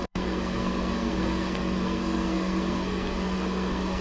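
Steady low background hum of room noise, with no other sound; it cuts out completely for an instant just after the start.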